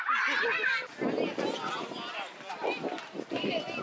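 A young child's high-pitched voice, rising and falling in pitch, for about the first second. After that comes quieter busy playground background with scattered voices and movement.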